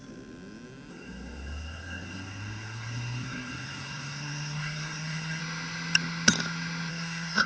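Maxtor Atlas 10K V 10,000 rpm SAS hard drive spinning up: its spindle motor whine rises smoothly and settles into a steady hum. Two sharp clicks follow, then a run of quick ticks begins near the end as the drive starts its initialisation seek sequence.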